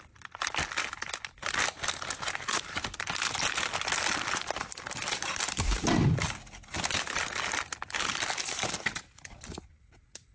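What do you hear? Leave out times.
A kitchen knife slicing raw chicken on a plastic cutting mat.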